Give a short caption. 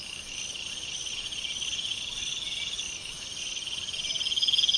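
Night insect chorus.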